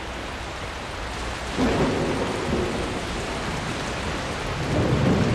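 Steady heavy rain with rolling thunder, the thunder swelling about one and a half seconds in and again about four and a half seconds in.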